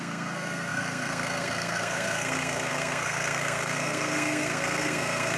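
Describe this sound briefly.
Kubota KC70 motorized wheelbarrow's engine running, its pitch shifting up and down several times as the machine works.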